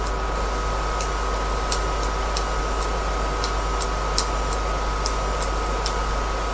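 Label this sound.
keypad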